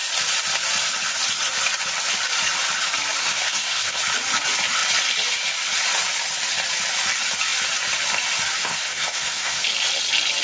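Rohu fish steaks sizzling steadily as they fry in hot mustard oil in a wok.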